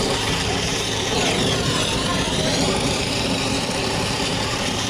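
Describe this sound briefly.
Oxy-acetylene brazing torch flame burning with a steady hiss as it heats a copper suction-line joint on a refrigeration evaporator coil.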